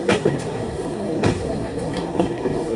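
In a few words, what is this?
wooden spoon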